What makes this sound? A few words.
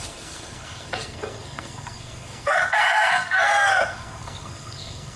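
rooster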